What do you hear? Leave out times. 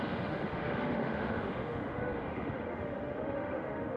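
Airbus A321 jet airliner on final approach with gear down, flying low directly overhead.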